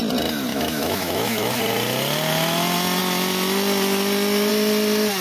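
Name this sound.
chainsaw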